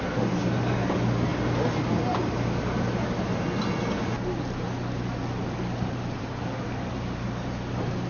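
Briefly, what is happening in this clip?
Seafood-market ambience.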